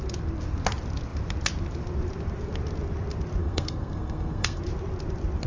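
Campfire crackling with irregular sharp pops, over a steady low rumble of strong wind and a faint wavering howl that dips and rises.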